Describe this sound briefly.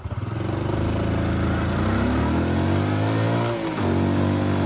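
Honda Super Cub C125's single-cylinder four-stroke engine and exhaust under way.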